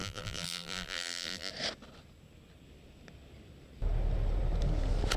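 Close scraping and rubbing with irregular clicks for about two seconds, like the microphone being handled. After a short lull, a steady low rumble starts suddenly, with one sharp click near the end.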